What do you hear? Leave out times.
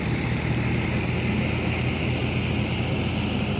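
Diesel tractor engine running steadily under load as it drives a rear rotary tiller through wet paddy mud.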